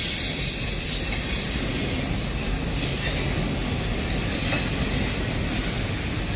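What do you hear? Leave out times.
Freight train cars rolling past close by: double-stack intermodal well cars.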